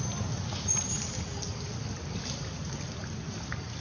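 Outdoor forest ambience: a steady low rumble, with a few brief high-pitched squeaks near the start and again about a second in.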